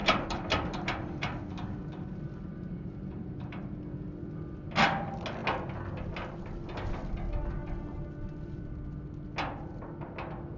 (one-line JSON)
{"title": "Saint-Nazaire, France - Le vent s'emportera...", "date": "2015-09-22 19:59:00", "description": "Le vent s'engouffre dans l'allée entre deux usines. Comme un intrus, il tente de passer un portail en fer, sans parvenir à l'ouvrir.", "latitude": "47.28", "longitude": "-2.20", "altitude": "4", "timezone": "Europe/Paris"}